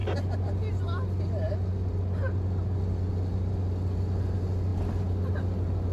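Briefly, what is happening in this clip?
Steady low drone of a motorhome's engine and road noise inside the cab at highway speed.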